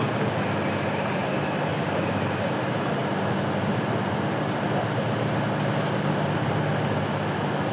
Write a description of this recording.
glasgow central station, rush hour, diesel train engine rumble